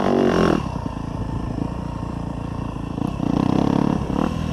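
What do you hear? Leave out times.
2024 Yamaha YZ250F's single-cylinder four-stroke engine revving hard through the gears.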